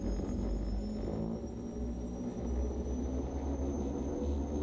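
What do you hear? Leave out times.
Unlimited hydroplane's Lycoming T55 turbine engine running at speed, heard from inside the cockpit. A steady high turbine whine creeps slowly up in pitch over a heavy low rumble.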